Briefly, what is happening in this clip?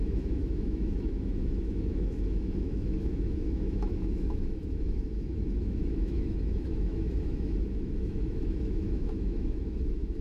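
Boeing 737-800 cabin noise while taxiing, heard at a window seat: a steady low rumble from the CFM56-7B engines at taxi power and the aircraft rolling along the taxiway.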